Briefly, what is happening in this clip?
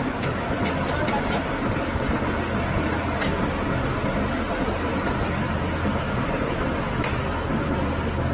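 New Holland 8080 combine harvester's diesel engine running with a steady low drone.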